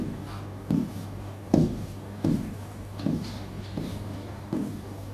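Marker writing on a whiteboard: a series of short strokes, about one a second, over a faint steady low hum.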